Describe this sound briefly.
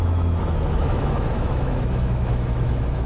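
Cessna 182's piston engine and propeller droning steadily in the cabin through the final approach and flare.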